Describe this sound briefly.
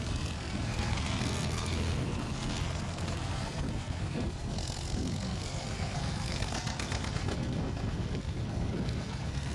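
Farm tractor engines running steadily as tractors drive past one after another.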